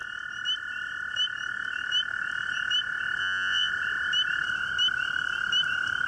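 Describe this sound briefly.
A chorus of frogs calling.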